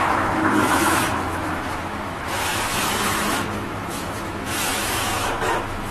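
Felt-tip marker drawing straight lines on paper: about four faint, hissy strokes, each lasting around a second, as the sides of a rectangle go down.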